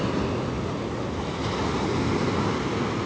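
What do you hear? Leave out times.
Ocean surf breaking on a sandy beach: a continuous wash of water that swells and eases as successive waves come in.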